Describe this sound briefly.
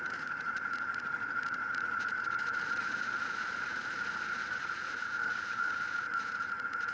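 Honda VTX 1800 V-twin cruiser riding through town, its engine and road noise under a steady high-pitched whine that dominates the sound.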